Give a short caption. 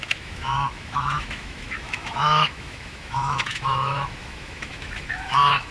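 Domestic white ducks and a brown domestic goose calling.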